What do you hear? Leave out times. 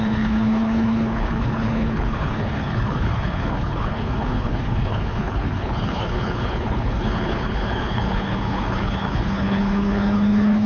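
Nissan GT-R R35's twin-turbo V6 heard from inside the cabin on a fast track lap. The engine pitch climbs under hard acceleration and drops sharply at quick upshifts, over constant loud road and tyre noise.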